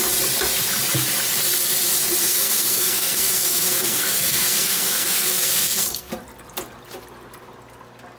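Kitchen faucet running into a stainless steel sink, the stream splashing on a plant pot and hand as it is rinsed. The water stops suddenly about two-thirds of the way through as the tap is shut off, followed by a couple of light knocks.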